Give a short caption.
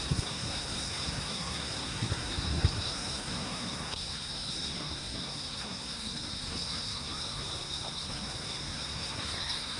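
Steady high-pitched chorus of singing insects, with a few faint low bumps.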